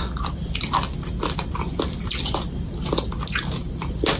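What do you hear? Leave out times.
Close, quiet mukbang-style eating of crispy honey-glazed fried chicken: scattered crunching and chewing clicks as the coating and the crunchy cartilage bits are bitten, with a few louder crunches.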